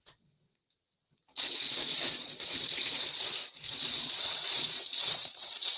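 Thin clear plastic bag crinkling as a bagged backpack is pulled at and handled, a dense crackle of many small clicks that starts about one and a half seconds in after a brief silence.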